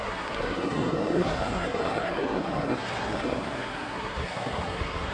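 Ocean surf washing onto a sandy beach, with wind buffeting the microphone.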